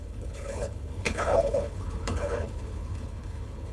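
Metal spoon stirring a thick, simmering cornflour-thickened gravy in an aluminium kadhai, with a couple of sharp clinks of spoon against pan about a second and two seconds in.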